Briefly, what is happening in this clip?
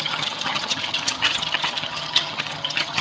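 An egg frying in hot oil in an aluminium wok.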